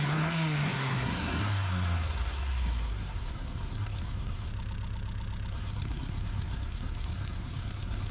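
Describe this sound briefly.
Warm 1975 Triumph Spitfire 1500 four-cylinder engine, revved by hand at the throttle linkage.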